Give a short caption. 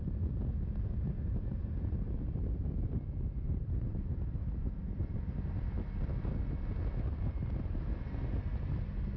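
Heavy wind noise buffeting the camera microphone on a Yamaha MT-03 motorcycle riding at highway speed, with the engine running steadily underneath.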